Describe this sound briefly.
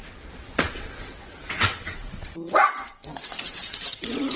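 A dog barking, a few short sharp barks.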